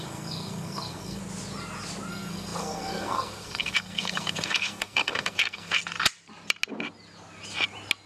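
A bird's repeated short chirps over a low steady hum. From about four seconds in comes a dense run of sharp clicks and knocks, the loudest sounds here, which stop about a second before the end; the chirps carry on after them.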